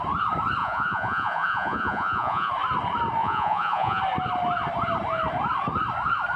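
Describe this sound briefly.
Responding fire engine sirens heard from inside the cab.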